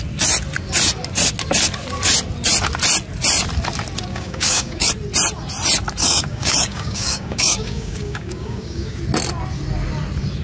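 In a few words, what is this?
power tool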